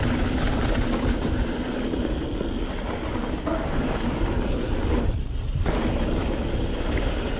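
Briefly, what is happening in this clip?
Yeti SB140 mountain bike ridden down a rough downhill trail: a steady rushing noise of wind on the microphone and tyres running over dirt and rock.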